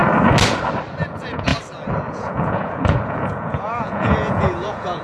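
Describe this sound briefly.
Ammunition cooking off in a large fire: a string of sharp blasts and pops at irregular intervals over a steady rumble.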